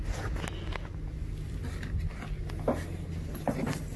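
Low steady hum under scattered light clicks and knocks of handling and movement.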